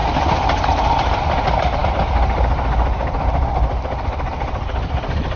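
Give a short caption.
Ffestiniog Railway narrow-gauge steam train passing: the locomotive working and the coach wheels running on the rails.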